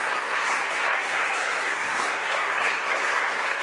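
Audience applauding, a dense steady clapping that cuts off abruptly just before the end.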